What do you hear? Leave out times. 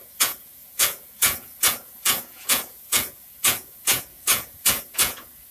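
German-built steam locomotive chuffing.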